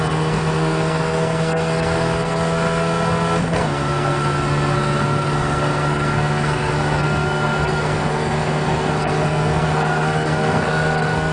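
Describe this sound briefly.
Open-wheel race car engine running hard, heard from on board the car, its pitch climbing steadily under acceleration.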